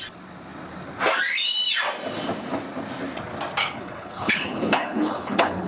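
A steel telescopic low-loader trailer being shortened by its truck: a squeal of about a second, then several sharp metallic knocks and clanks as the extension beams shift.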